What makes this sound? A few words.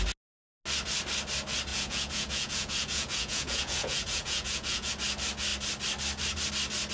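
sanding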